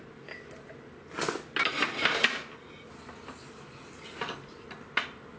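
Ceramic plates and dishes clinking and clattering as they are set down and moved about on a table, with a busy run of clatter about a second in, then three single clinks.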